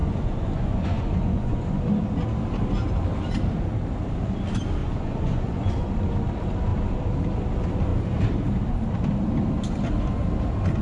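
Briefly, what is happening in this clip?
Electric bumper car driving across the ride's metal floor: a steady rumble from its wheels and drive, with a faint steady hum and scattered sharp clicks.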